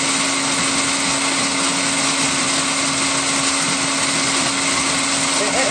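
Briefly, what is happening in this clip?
Countertop electric snow cone machine running, its motor shaving ice with a loud, steady whir and hum.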